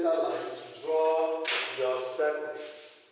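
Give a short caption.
A man speaking at a moderate level, in phrases with short pauses; the recogniser wrote down none of the words.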